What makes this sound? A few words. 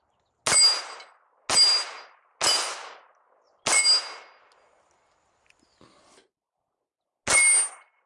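pistol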